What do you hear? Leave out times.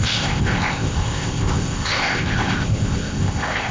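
Handling noises from work on a spoked motorcycle wheel: four short scrapes or clinks spaced over a steady hiss.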